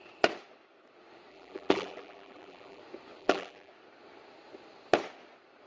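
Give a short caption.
Fireworks display.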